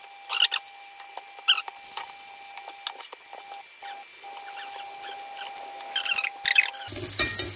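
Wooden spatulas scraping and tapping in a non-stick frying pan as small patties of grated-vegetable mixture are pushed into shape in shallow oil, with a light sizzle. The scrapes come in scattered clicks, with a busier run near the end, over a faint steady whine.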